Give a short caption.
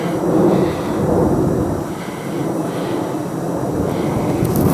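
Wind rumbling on the microphone.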